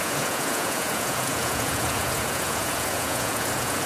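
Heavy rain falling steadily, with a low rumble underneath through the middle.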